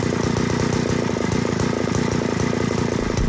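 Homelite two-stroke chainsaw engine running steadily, with rapid, even firing pulses. Near the end, heavier low thumps come in.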